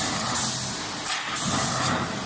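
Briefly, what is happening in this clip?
Automatic CNC hydraulic guillotine shearing line running.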